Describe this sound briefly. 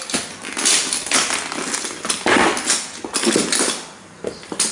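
Cowboy boots stomping on and grinding broken plastic model toy trains.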